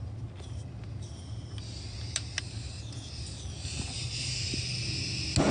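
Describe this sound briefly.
Handheld butane chef's torch lit against lump charcoal.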